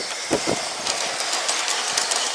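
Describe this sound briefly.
Bachmann Big Hauler 4-6-0 G-scale model locomotive and its train running on garden railway track: a steady rolling rattle of wheels and gearing on the rails.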